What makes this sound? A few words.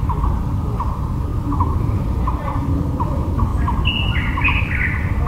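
bird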